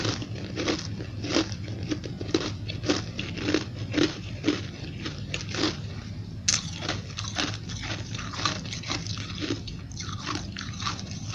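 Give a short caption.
Chewing a mouthful of hard white ice chunks.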